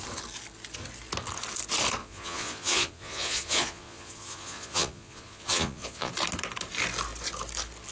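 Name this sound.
slime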